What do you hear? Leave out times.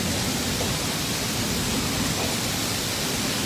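Streams of stormwater pouring through a leaking subway station ceiling and splashing onto the tracks: a steady rushing of falling water.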